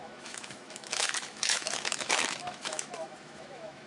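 Wrapper of a trading-card pack crinkling and tearing as it is opened by hand, in two short bursts about a second in and again around the middle.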